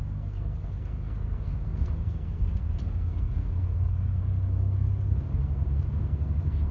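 Coach's diesel engine drone and road rumble heard from inside the cabin, a steady low hum that grows louder about one and a half seconds in as the coach picks up speed.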